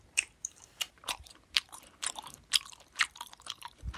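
Close-up mouth sounds of a person chewing a diet gummy jelly, with sharp chewing clicks about twice a second.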